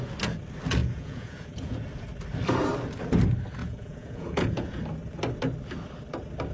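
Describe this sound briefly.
Scattered knocks and splashy water sounds from rod and landing-net handling against a small boat's hull while a hooked pike is worked alongside.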